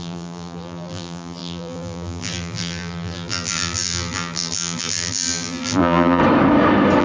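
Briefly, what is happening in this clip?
Metal clinks, taps and rattles of a steel wire bird cage being fastened together by hand, in scattered bursts.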